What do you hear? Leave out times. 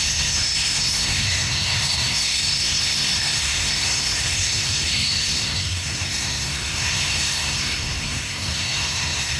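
Freight cars of a mixed freight train rolling past close by. The wheels squeal with several high-pitched steady tones over a low rumble of wheels on rail.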